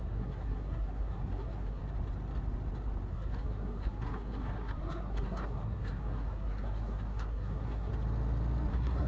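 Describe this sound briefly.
Heavy vehicle engine running steadily, heard from inside the cab as it rolls slowly along, with a low rumble.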